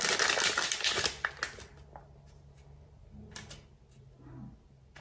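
Plastic breast-milk storage bag being handled and pulled open, crinkling and clicking densely for about two seconds, then a few scattered clicks.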